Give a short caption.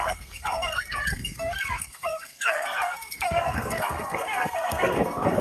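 A pack of rabbit hounds baying in the scrub.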